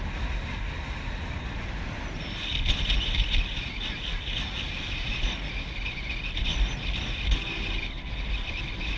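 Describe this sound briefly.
Wind buffeting the camera microphone: an uneven low rumble.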